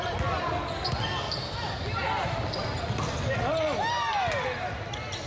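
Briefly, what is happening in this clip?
Basketball game in a large echoing gym: a ball bouncing and sneakers squeaking on the hardwood court.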